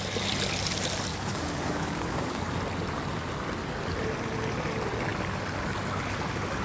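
Water running down a stepped stone channel, a steady trickling and rushing.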